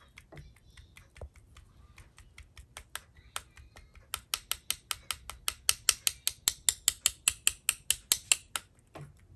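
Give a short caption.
A Chinese paintbrush loaded with white gouache tapped over and over in sharp, bright clicks to spatter white dots, the splash technique for painting fireworks.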